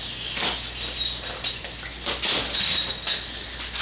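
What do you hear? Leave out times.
An 888 yo-yo played freestyle.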